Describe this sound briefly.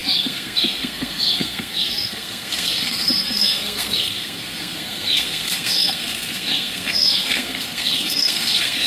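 Leaves rustling as a red fox cub noses and mouths at a plastic pot among brambles.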